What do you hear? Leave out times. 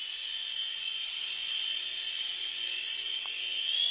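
A small electric coaxial RC helicopter's rotors and motors give a steady high whine that wavers in pitch as it flies.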